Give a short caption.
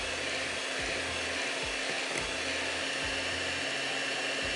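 Electric hand beater running steadily, whirring as it beats cream in a bowl.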